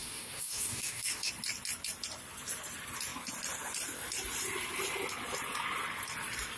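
Aerosol spray paint can: a quick run of short, sharp, high-pitched spurts, about five a second for a couple of seconds, then scattered ones, as paint is spattered onto a stencilled board.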